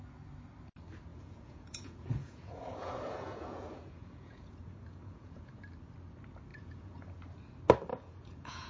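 A glass of iced drink handled at a table: a light click and a low knock about one and a half seconds in, a short liquid swish about a second later, and a sharp knock of the glass about seven and a half seconds in.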